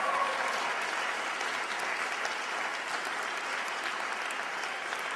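Audience applauding steadily in a hall, easing off slightly toward the end.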